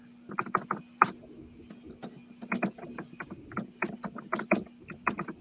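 Typing on a computer keyboard: irregular runs of quick key clicks, with a faint steady hum underneath.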